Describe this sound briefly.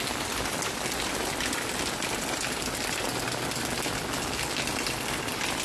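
Steady rain falling on hard surfaces, a dense run of small drop ticks over an even hiss.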